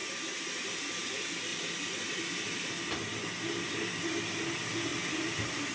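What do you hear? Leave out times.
Flsun T1 Pro delta 3D printer running at full print speed with its glass door closed: a steady rush of its cooling fans, with motor tones that waver in pitch as the print head moves.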